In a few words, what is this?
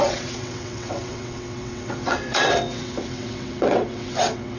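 weld cleaner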